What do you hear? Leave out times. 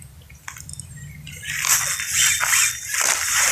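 Hooked peacock bass splashing at the water's surface while being fought on the line.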